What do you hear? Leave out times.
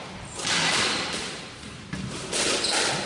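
A squash rally.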